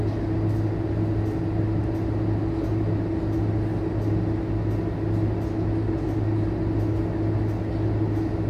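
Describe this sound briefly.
Scania K230UB city bus's five-cylinder diesel engine idling steadily, heard from inside the passenger cabin as a constant low drone with a steady hum above it.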